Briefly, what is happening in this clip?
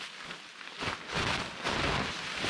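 A green-and-silver camping tarp being unfolded and shaken out.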